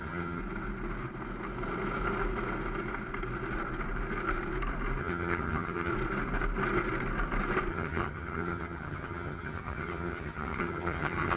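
Unpowered soap box cart running fast downhill on asphalt, heard from a camera mounted on the cart: a steady rush of wheels on the road and wind on the microphone, with scattered knocks from the frame, growing a little louder near the end.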